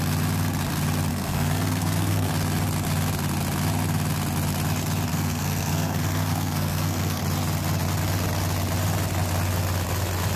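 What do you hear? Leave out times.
Outlaw 10.5 drag car's engine idling steadily through open side-exit headers during a pit warm-up.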